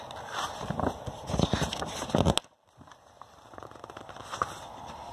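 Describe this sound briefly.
A picture book's paper page being turned by hand.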